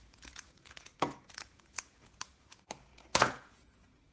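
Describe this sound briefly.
Paper label seal being peeled and torn off a plastic surprise capsule: many short, irregular scratching and tearing sounds.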